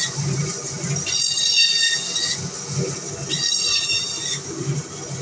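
Band saw cutting a whole fish into steaks, with a high whine each time the blade goes through, about every two seconds: three cuts, and a fourth starting near the end.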